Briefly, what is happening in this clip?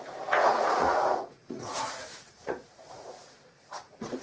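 Cardboard box and its packed wooden play-gym parts being handled during unpacking.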